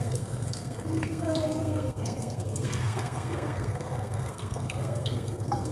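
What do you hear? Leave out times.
Batter-coated chicken drumsticks sizzling as they are lowered into hot oil, the sizzle starting suddenly as the first piece goes in and running on as a dense hiss with scattered crackles and pops.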